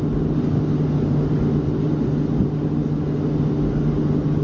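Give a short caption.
Boeing 737-300's CFM56-3 turbofan engines at taxi power, heard inside the cabin: a steady hum of a few held tones over a low rumble.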